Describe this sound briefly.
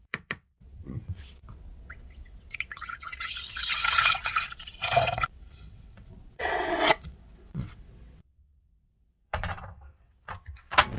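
A run of kitchen sounds. First a wooden pestle grinds tea leaves in a ceramic mortar.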